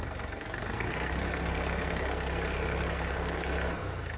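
Kioti DK35 tractor's diesel engine idling steadily, a little louder from about a second in until about four seconds in, then easing back. It keeps running without dying on a freshly changed fuel filter whose bowl isn't completely full.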